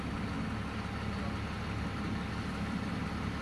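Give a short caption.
An engine idling steadily.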